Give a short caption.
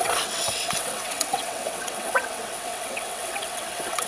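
Scuba diver's regulator exhaust bubbles recorded underwater.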